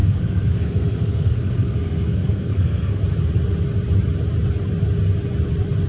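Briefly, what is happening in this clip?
Steady low rumble with a faint, even hum above it, like background machinery running.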